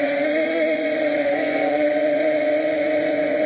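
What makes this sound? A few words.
quadcopter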